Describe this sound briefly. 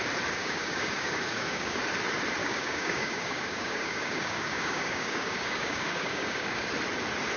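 Gega mountain river rushing over boulders in white-water rapids, a steady, even rush of water.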